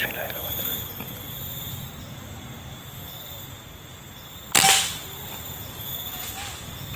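A single sharp shot from a scoped air rifle about four and a half seconds in, with a brief ring-off after it, against faint quiet background.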